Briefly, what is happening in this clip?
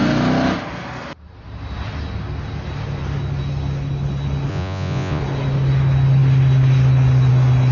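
Motor vehicle engine.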